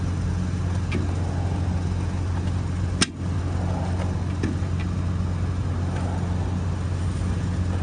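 A steel pry bar levering a seized old tractor engine round by its flywheel: faint metal scrapes and ticks, and one sharp metal clank about three seconds in. Under it runs a steady low mechanical hum.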